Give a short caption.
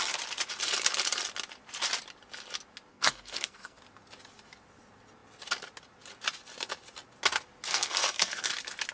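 Plastic zip-lock bags full of building bricks being handled and laid out, the bags crinkling while the loose bricks inside clack against each other.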